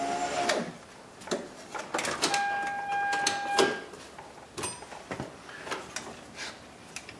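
2001 Toyota Sequoia's driver-door power window motor running with a steady whine during a test after reinstallation, stopping about half a second in. It runs again briefly about two and a half seconds in, and the rest is scattered clicks and rattles of the door switch and wiring being handled.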